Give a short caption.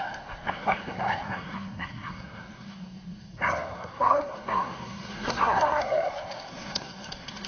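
A pack of rabbit hounds giving tongue on a rabbit track: short, quick barks one after another.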